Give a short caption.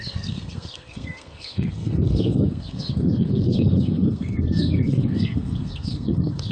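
Small birds chirping and singing, many short high notes.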